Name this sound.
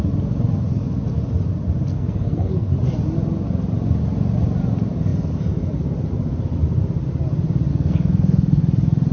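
engine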